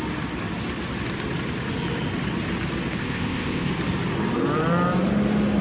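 A Jersey heifer moos once, one long call that rises and then holds level, starting about four and a half seconds in, over a steady low rumble.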